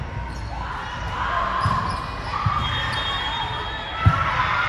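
Volleyball rally: a volleyball struck about four times, sharp thumps off players' forearms and hands, mixed with sneaker squeaks on the court and players' voices, echoing in a large gym.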